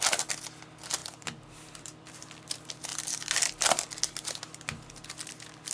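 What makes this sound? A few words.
card pack wrapper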